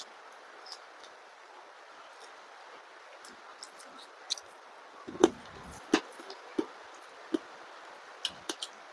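Eating rice and curry by hand: soft wet squishes and sharp clicks of fingers working the food on a plate, coming more often and louder in the second half. Under them runs a steady hiss of light rain.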